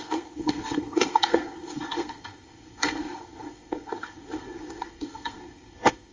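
Hands working on the underside of an upturned Shark robot vacuum, pulling tangled hair off its parts: faint scattered plastic clicks and rustles, with one sharp click about five and a half seconds in.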